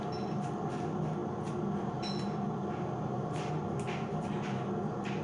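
A steady low machine hum, like a fan or air conditioner, with a scattering of faint short clicks and ticks from handling.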